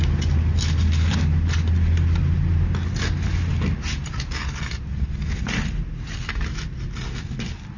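Blue plastic garden trowel scraping and jabbing around the inside wall of a plastic flower pot, working through potting soil to loosen a hibiscus root ball: a run of short scrapes and scratches. A low steady rumble runs underneath until about halfway through.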